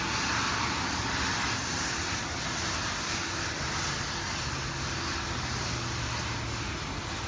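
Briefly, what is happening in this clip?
Jet aircraft engines running on an airport ramp.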